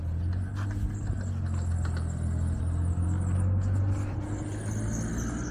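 A motor vehicle's engine running steadily with a low hum that eases a little near the end, with a few sharp knocks from the street.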